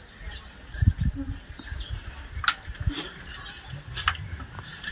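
Light clinking and handling noise from bangled hands moving around a small serving bowl, with a few low thumps about a second in and birds chirping faintly in the background.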